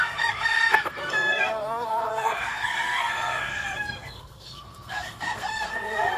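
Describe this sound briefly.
Gamecocks crowing over and over in overlapping bouts, with some clucking.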